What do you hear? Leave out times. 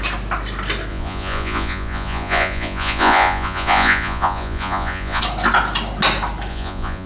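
American Bully dog chewing raw chicken bones: wet mouth smacking with irregular crunches and clicks, some much louder than others.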